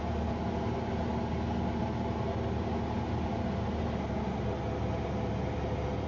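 Cessna 172 Skyhawk's piston engine and propeller running steadily in flight, a constant drone heard inside the cockpit.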